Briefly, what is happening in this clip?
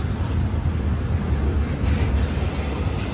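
Double-stack container train of well cars rolling past close by.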